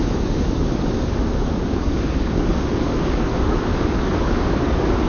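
Blizzard wind blowing steadily, a deep, even noise with no distinct gusts.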